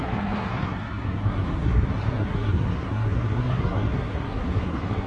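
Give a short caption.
Steady outdoor urban rumble and hiss with a low hum, as heard at a night-time tram stop beside a standing tram.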